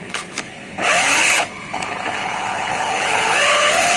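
Cordless drill-driver run on test: a couple of clicks, then its motor whines up briefly and stops, then runs again with its pitch rising in steps as it speeds up.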